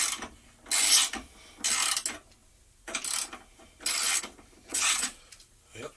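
Socket ratchet wrench clicking in six short bursts, about one a second, as the handle is swung back and forth to back out a stubborn bolt on a push-mower deck.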